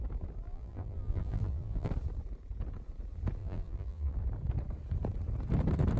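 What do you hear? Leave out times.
Strong wind buffeting the phone's microphone.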